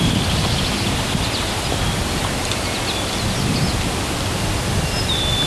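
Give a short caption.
Songbirds chirping and trilling in short repeated calls over a steady outdoor background, with the soft, muffled footfalls of a horse moving on arena dirt.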